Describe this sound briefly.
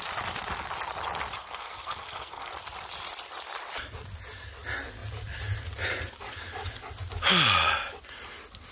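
Labrador retriever panting hard as it runs on a leash alongside a bicycle, over steady wind and tyre noise.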